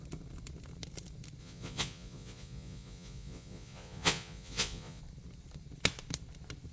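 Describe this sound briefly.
Wood fire crackling in a fireplace: irregular sharp pops and snaps over a steady low hiss.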